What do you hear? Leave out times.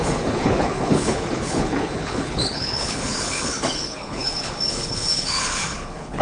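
New York City subway train running on the rails with a continuous rumble, wheels squealing in high steady tones.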